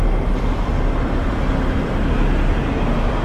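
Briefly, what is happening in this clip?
Loud, steady rumble of street traffic.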